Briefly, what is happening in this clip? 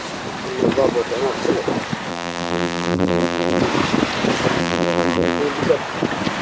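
Wind buffeting the microphone over low, indistinct talk from a group of people standing close together.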